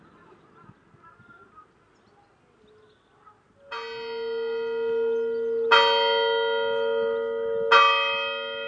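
A single church bell struck three times, about two seconds apart, starting about three and a half seconds in. Each strike rings on and overlaps the next, fading slowly after the last.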